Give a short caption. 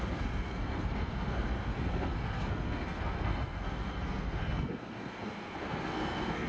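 Freight train of loaded container wagons rolling past on the rail line, a loud steady rumble of wheels and wagons.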